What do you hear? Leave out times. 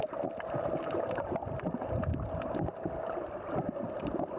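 Muffled water sloshing and gurgling around a camera held underwater by a snorkeler.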